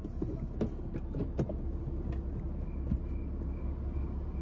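Car interior noise: the steady low rumble of a car on the move, with a few knocks and, from about three seconds in, a faint beep repeating about twice a second.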